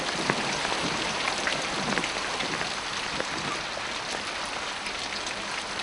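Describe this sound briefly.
Soft, steady rain, with many separate drops ticking here and there.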